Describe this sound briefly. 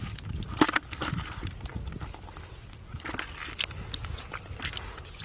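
Hands working through wet mud and shallow water among grass.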